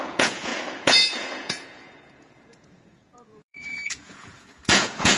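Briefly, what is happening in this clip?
Rapid pistol shots fired in quick pairs as a shooter runs a competition stage.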